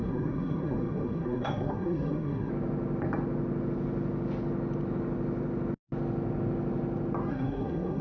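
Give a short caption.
A steady hum with several even tones runs throughout, with a few light clinks on a glass bowl.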